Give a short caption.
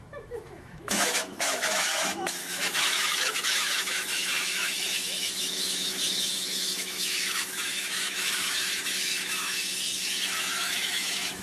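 Dedra 1900 W electric pressure washer running: its motor and pump hum steadily while the high-pressure water jet hisses and spatters against the metal bowl and lid of a grimy kettle grill.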